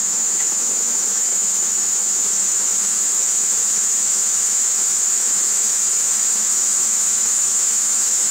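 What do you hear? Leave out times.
Mid-mounted 1.8-litre four-cylinder engine of a Toyota MR2 Spyder, heard from inside the car, pulling hard under acceleration to over 100 mph.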